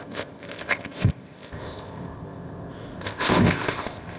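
Cardboard packaging being handled: a few light clicks and taps in the first second or so, then a louder, brief scraping rustle about three and a half seconds in as an inner box is slid out of its cardboard sleeve.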